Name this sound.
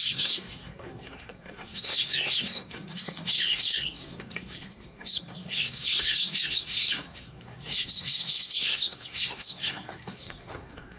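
sparrow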